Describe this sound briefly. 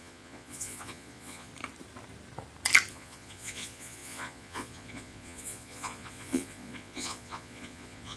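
Close-miked biting and chewing of crisp pizza crust: irregular crunches and mouth clicks.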